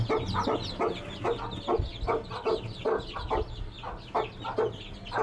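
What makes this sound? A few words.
chicken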